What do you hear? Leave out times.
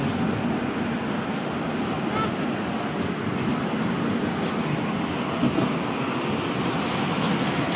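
Small open-carriage tourist ride train running steadily along its narrow elevated rail track: a continuous rumble of wheels and drive with light, rapid clicking from the track.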